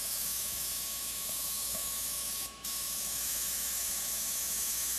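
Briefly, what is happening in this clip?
Iwata HP-CS Eclipse airbrush hissing steadily as it sprays opaque yellow paint, building a soft glow.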